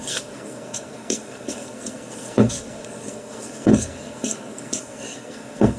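An old kitchen knife spreading and scraping epoxy around the inside of a metal motorcycle flywheel rotor, with light scraping and small clicks of the blade on metal. Dull knocks come once at the start and three more times in the second half, the loudest sounds here.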